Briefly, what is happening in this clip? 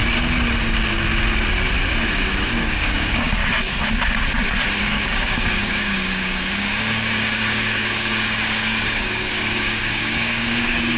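Jet ski running at speed, its engine drone mixed with rushing water spray and wind.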